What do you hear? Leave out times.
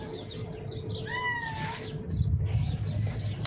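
A domestic cat meowing repeatedly.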